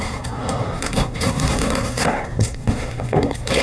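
Box cutter blade drawn along the gutter of an old hardcover book, slicing through the paper where the pages meet the spine: irregular rasping scrapes with a few sharper strokes.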